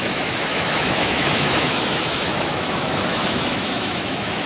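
Sea surf washing and foaming over rocks along a rocky shoreline, a steady rush of breaking waves.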